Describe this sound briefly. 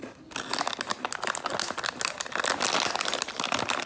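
Crisp snack cracker biscuits crunched and chewed close to the microphone in several bursts with quiet gaps, along with the crinkling of the plastic snack bag as it is handled.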